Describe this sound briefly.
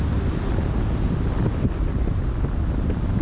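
Steady wind buffeting the microphone over the rush of open-sea waves. It is a loud, unbroken rumble, heaviest in the low end.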